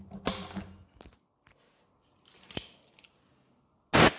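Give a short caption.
Five short blasts of compressed air.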